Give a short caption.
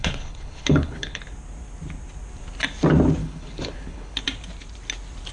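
A metal spanner turning out a freed cylinder barrel retaining bolt on a Kawasaki KLR 650 engine.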